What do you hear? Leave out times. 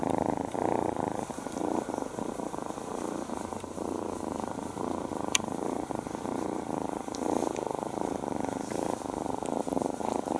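A nine-week-old kitten purring steadily.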